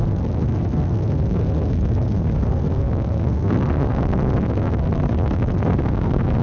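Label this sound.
engine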